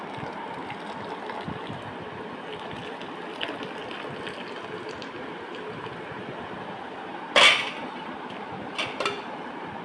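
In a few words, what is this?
spoon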